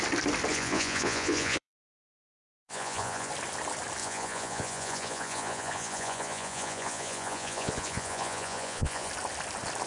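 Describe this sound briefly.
Steady rain falling on wet ground and puddles, an even hiss.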